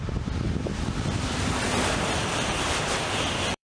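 E926 East i Shinkansen inspection train approaching at speed: a loud rushing noise that grows brighter and stronger over the last two seconds, with wind buffeting the microphone. It cuts off suddenly near the end.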